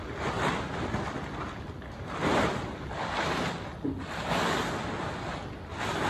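Blue plastic tarp rustling and crinkling as it is lifted and wrapped around a horse, in about six swells of noise.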